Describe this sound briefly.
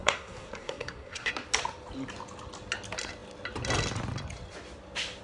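Wooden chopsticks clicking and scraping against a metal tray of fried noodles, in a series of sharp irregular knocks.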